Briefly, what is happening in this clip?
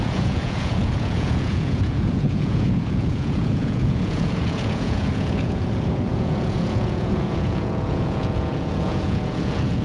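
T-28 Trojan's radial engine running on the ground, heavily mixed with gusting wind noise on the microphone.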